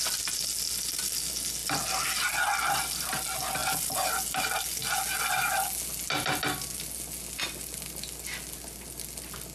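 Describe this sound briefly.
Beef steak sizzling as it sears in oil in a nonstick frying pan.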